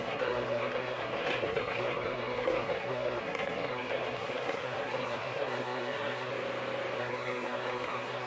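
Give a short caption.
Hydraulic excavator's diesel engine running at a steady hum, heard from the cab, with a couple of sharp knocks from the machine at work.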